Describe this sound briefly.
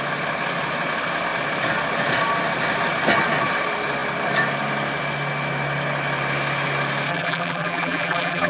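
Engines of a skid steer loader and a truck running steadily, with a steady high whine over them.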